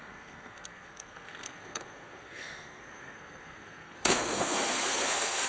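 A person jumping from a height into a lake hits the water about three and a half seconds in: a sudden loud splash that holds for over a second and then eases off. Before it there is only a faint steady background with a few soft clicks.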